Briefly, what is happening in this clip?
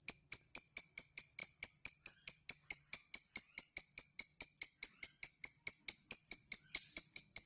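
Fischer's lovebird singing its long 'ngekek' chatter: a rapid, unbroken string of shrill notes.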